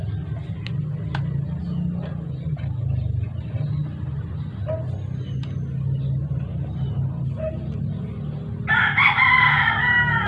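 Small root-crop grater's 200 W single-phase electric motor running with a steady low hum as root pieces are pressed against its spinning grating drum. About eight and a half seconds in, a rooster crows loudly for about a second and a half.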